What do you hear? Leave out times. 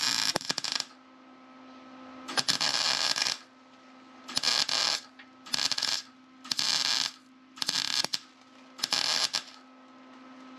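MIG welder laying a series of short stitch welds on a car's sheet-steel inner fender.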